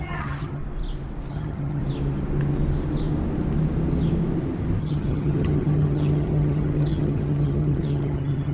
Perugia, Italia - bamboo wood
a small bamboo wood, wind, leaves, birds, traffic
Perugia, Italy, May 2014